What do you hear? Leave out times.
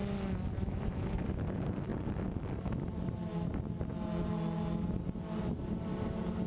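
DJI Phantom 2 quadcopter's motors and propellers humming loudly, heard up close from the camera mounted on the drone, with several tones drifting up and down in pitch as the motors change speed.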